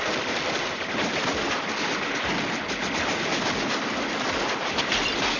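Continuous rapid gunfire, many shots crowding together with no pause.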